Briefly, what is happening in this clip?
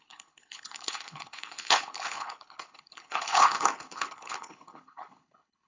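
Plastic wrapper of a trading-card pack being torn open and crinkled by hand. The crackling comes in bursts.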